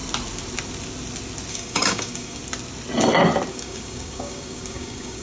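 A metal spoon scraping and clicking against a plastic container of cauliflower fried rice, with a sharp click about one and a half seconds in and a louder kitchenware clatter about a second later, over a faint steady sizzle from the frying pan on the stove.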